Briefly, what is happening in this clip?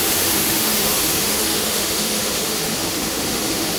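Steady whirring hum of a New York City Subway 4 train standing at the platform with its doors open, its onboard equipment and ventilation running.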